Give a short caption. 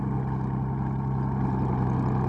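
Small single-engine propeller plane's piston engine running steadily as it taxies.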